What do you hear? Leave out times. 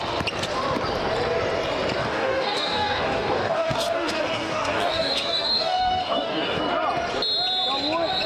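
Basketball game sound in a gym: many voices talking and calling out in a large hall, a basketball bouncing, and short high sneaker squeaks on the hardwood court.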